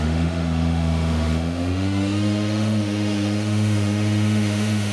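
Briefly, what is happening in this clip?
Modified tractor-pulling tractor engines running hard.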